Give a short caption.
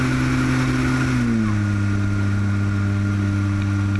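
Electric motor and propeller of an E-flite Apprentice RC trainer plane running steadily in flight, heard up close from an onboard camera.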